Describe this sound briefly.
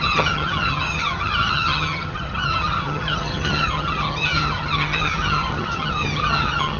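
A flock of birds calling continuously, many short overlapping calls, over a steady low hum.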